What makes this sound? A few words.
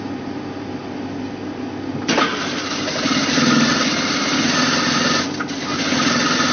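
sewing machine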